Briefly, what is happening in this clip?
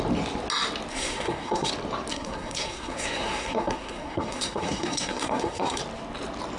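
Metal spoon and fork clinking and scraping against a plate in irregular, quick clicks while eating rice.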